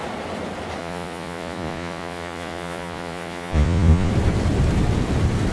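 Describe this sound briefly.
Steady hiss of heavy rain.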